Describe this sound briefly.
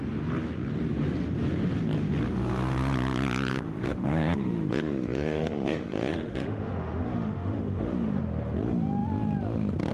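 Racing quads' engines revving hard and accelerating through a wooded trail, pitch climbing and dropping with each shift and throttle blip.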